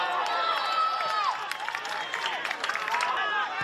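Footballers shouting and calling to each other during play, with scattered sharp knocks through it.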